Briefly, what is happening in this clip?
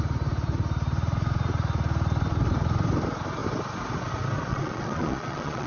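Motorcycle engine running as the bike rides along the road, a low rapid pulsing over a steady rush of wind and road noise.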